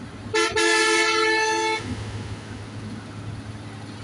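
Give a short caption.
A road vehicle's horn honking, sounding two notes together.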